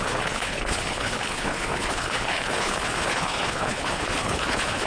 Šventupys, Lithuania, anthill activity
Anthill activity recorded with diy "stick" contact microphone
Utenos apskritis, Lietuva